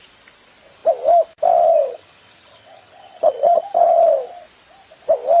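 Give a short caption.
Spotted dove (tekukur) cooing.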